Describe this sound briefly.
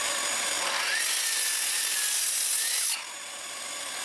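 Sliding compound miter saw cutting an oak board again and again, making a row of closely spaced shallow cuts.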